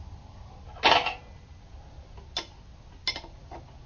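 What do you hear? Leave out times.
Metal hand tools clinking against the change gears and gearbox housing of a Felder S308 power feeder.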